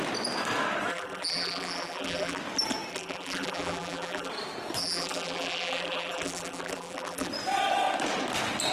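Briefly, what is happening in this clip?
Futsal game play on a wooden gym floor: voices shouting and echoing around the hall, sneakers squeaking, and the ball knocking off feet and the floor.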